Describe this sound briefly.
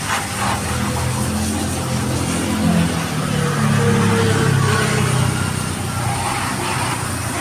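Steady background hiss with a few faint short clicks.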